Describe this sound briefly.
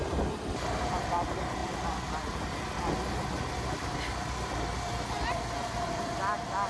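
Motorcycle engine running while riding along a road, mixed with a steady rush of wind on the microphone.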